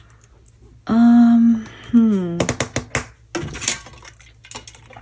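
A woman's brief wordless vocal sound, a hum held on one pitch and then a shorter one falling in pitch, followed by a quick run of light clicks and taps.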